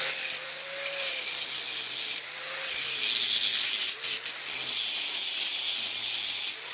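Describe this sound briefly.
Angle grinder with a cutting disc cutting through a steel rod.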